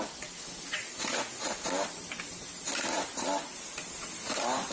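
Short rasping strokes, mostly in pairs about every second and a half, from a hand tool loosening bolts on the valve cover of a Kia Cerato's four-cylinder engine during teardown.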